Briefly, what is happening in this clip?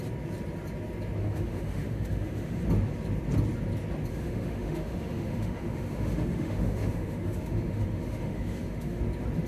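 TTC streetcar running on its tracks, heard from inside the car: a steady low rumble with a few sharp clicks and knocks scattered through it.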